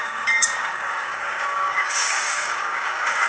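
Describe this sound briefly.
ESU LokSound decoder playing its GE 7FDL-16 diesel sound file (late exhaust) through a small speaker in an N scale Atlas Dash 8 model: the diesel engine sound runs steadily, loud for such a small speaker.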